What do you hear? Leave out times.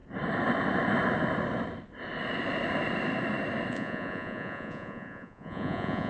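A person breathing deeply and audibly while holding a seated yoga pose.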